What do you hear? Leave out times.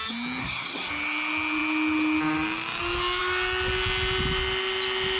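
Dremel rotary tool with a cut-off wheel running at high speed while cutting through a plastic RC-car roll cage. Its steady whine dips in pitch each time the wheel is pressed into the cut and climbs back as the load eases, several times over.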